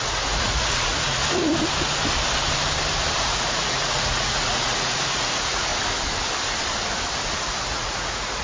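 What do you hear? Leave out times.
Waterfall: water pouring and splashing, a steady rushing hiss.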